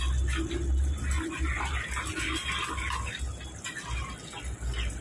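A little water being added to ground spice powders in a small steel bowl and stirred in with a spoon: faint wet swishing and scraping, with a light clink of the spoon against the bowl right at the start.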